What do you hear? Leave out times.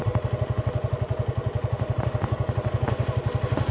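Motorcycle engine running steadily at an even speed, with a few short clicks and rattles.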